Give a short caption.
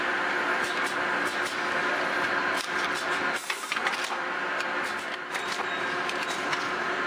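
Shankboard cementing machine on an insole assembly line running steadily: a constant mechanical hum with frequent light clicks and clatter.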